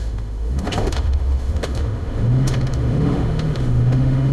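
2008 Toyota Tundra's 5.7-litre V8 with a K&N cold air intake, heard from inside the cab: a low rumble with a few clicks and rattles in the first half. In the second half the engine note grows louder and rises as the truck speeds up.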